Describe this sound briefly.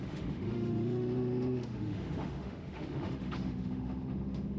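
Rally car engine heard from inside the cabin on a gravel track.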